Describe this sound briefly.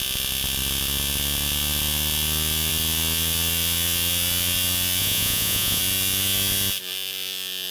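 Suzuki GSX-R 125's single-cylinder four-stroke engine through a MIVV MK3 slip-on exhaust, revving.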